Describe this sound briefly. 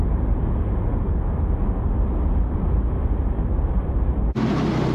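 Small gas-powered bedding chopper running steadily, its engine driving a drum of knives that chops straw and blows it out the side.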